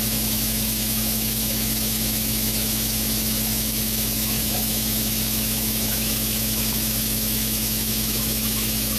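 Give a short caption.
Steady shop background noise: an even hiss with a low, constant electrical hum underneath, with no distinct splashes from the part going into the water.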